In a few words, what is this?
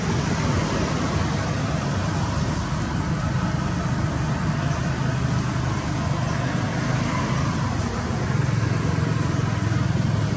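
traffic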